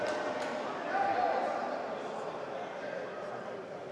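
Indoor sports-hall crowd noise: a murmur of distant voices and shouts with a few sharp knocks in the first second, fading gradually.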